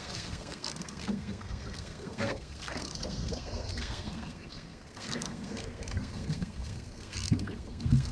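Single-blade canoe paddle strokes pulling through water, with irregular splashes and water rushing past the hull, over wind buffeting the microphone.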